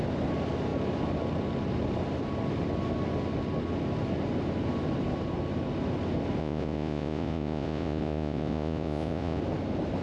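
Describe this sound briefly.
Harley-Davidson motorcycle cruising at a steady speed: a dense rush of wind over the microphone mixed with the steady drone of the V-twin engine.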